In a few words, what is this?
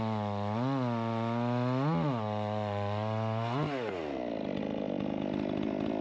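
chainsaw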